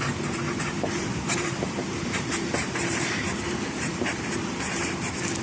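A black marker writing on a sheet of paper: faint, irregular strokes as a line of text is written out.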